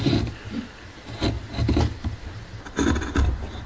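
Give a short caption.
Hand woodworking with a chisel: wood rubbing and scraping in uneven strokes.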